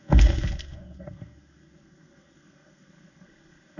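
A single loud thump a third of a second in, its low rumble dying away over about a second, then near silence.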